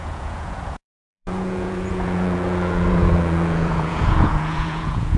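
A steady, low pitched engine drone that breaks off briefly for a moment of silence, returns, and fades out about three seconds later, followed by a few dull knocks.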